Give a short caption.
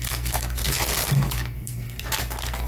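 Shiny wrapper of a hockey card pack being torn open and crinkled by hand.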